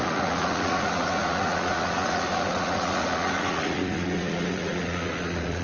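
Tractor-driven wheat thresher running steadily: the tractor engine's low hum under load and the threshing drum whirring as wheat stalks are fed in. About two-thirds of the way through the higher hiss of the threshing drops away while the steady low hum goes on.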